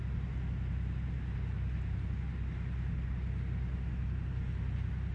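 Excursion boat's engine running steadily, a low even drone, with a steady hiss of wind and water over it.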